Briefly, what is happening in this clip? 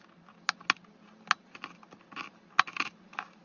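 White ceramic kitchen knife cutting mixed nuts (cashews and almonds) on a round wooden cutting board: scattered single cracks and taps.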